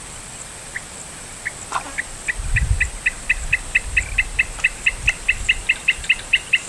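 A bird calling: a run of short, clipped two-pitched notes, a few spaced ones at first, then an even rapid series of about five a second from about two and a half seconds in. A faint low rumble sits under it for a couple of seconds in the middle.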